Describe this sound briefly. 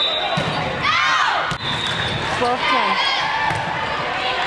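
Volleyball rally in a gymnasium: sneakers squeak in short chirps on the hardwood floor and the ball is struck with thumps, over voices of players and spectators echoing in the hall.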